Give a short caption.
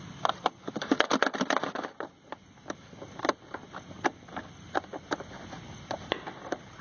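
Irregular plastic clicks, taps and rustling as the air-filter box cover of a Honda Shine motorcycle is worked loose by hand and pulled off, with bursts of crackling handling.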